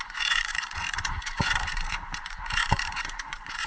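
Mountain bike riding over a rough dirt trail: tyres on dirt and the bike rattling over bumps, with scattered sharp knocks, the loudest two about a second and a half and three seconds in.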